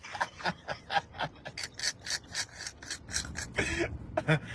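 A man laughing hard: a rapid run of breathy, wheezing laugh bursts, about five a second, with a short voiced sound near the end.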